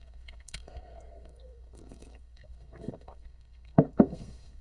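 A person chewing and swallowing the last of a mouthful: soft wet mouth clicks and lip smacks, with two sharper clicks about four seconds in.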